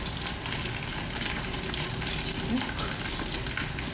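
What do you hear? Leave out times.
Food frying in a pan: a steady sizzle with scattered small crackles.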